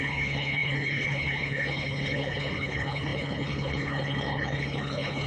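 A fishing trawler's inboard diesel engine running steadily under way, a constant low hum with an even drone over it.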